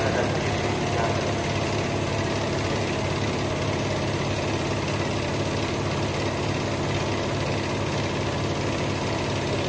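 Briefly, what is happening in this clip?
MÁV class V43 electric locomotive standing under the wire with its pantograph raised, its transformer and cooling fans giving a steady low hum.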